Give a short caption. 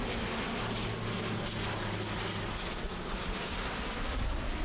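De Havilland Canada Dash 8-400 turboprop on final approach.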